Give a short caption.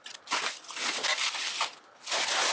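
Black plastic bags being pulled and torn off an engine's top end: loud irregular bursts of crinkling and rustling plastic, with short pauses between them.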